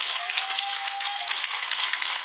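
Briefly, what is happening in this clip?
An audience applauding with dense, steady clapping after an award winner's name is called.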